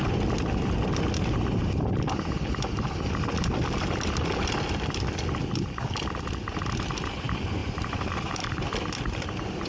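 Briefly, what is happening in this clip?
Mountain bike riding fast down a dirt trail: wind rushing over the camera microphone and tyres rolling on dirt, with the bike rattling and clacking over bumps.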